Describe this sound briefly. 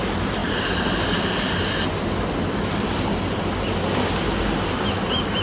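Steady waterside ambience: waves lapping with wind noise and a low steady hum underneath.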